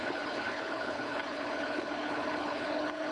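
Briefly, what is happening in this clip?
Kei truck driving slowly on a dirt road, heard from a camera mounted low beside its front wheel: a steady engine hum and whine over loud tyre and gravel noise, with small knocks and rattles throughout.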